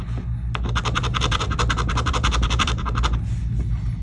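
A coin scratching the coating off a scratch-off lottery ticket in quick back-and-forth strokes, stopping about three and a half seconds in.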